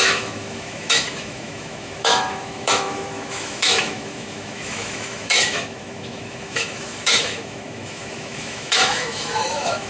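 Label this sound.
wok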